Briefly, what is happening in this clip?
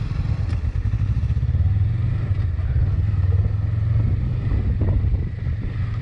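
Motorcycle running steadily under way, a constant low engine drone with wind noise over it.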